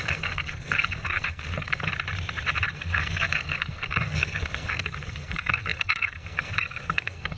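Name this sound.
jet engine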